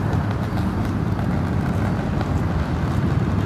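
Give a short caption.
Steady road traffic noise: a low rumble of passing cars and trucks.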